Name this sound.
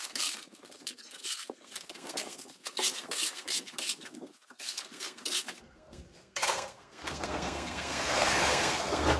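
scraping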